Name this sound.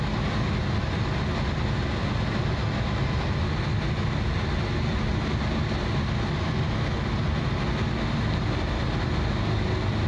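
vehicle interior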